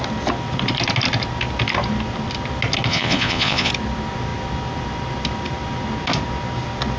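Typing on a computer keyboard: short runs of quick key clicks as a login email and password are entered, then a pause and one sharper click about six seconds in.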